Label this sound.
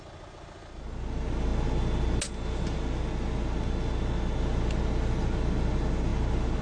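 rifle shot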